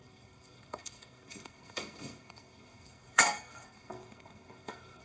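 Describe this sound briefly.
Scattered light clicks and knocks from a German Shepherd puppy moving about on a concrete floor.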